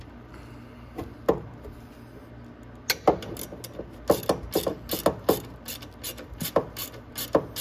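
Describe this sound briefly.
Socket ratchet set to loosen, clicking in rapid runs as it is swung back and forth to back out the 8 mm bolt that holds the battery bracket. A few single clicks come first.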